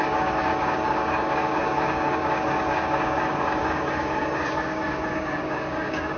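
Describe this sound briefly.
Aciera F3 milling machine running: a steady mechanical hum made of several held tones, growing gradually fainter.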